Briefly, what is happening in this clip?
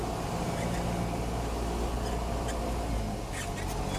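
Cabin noise of a Cessna 172SP on final approach: the four-cylinder Lycoming IO-360 engine and propeller running steadily with wind rush over the airframe.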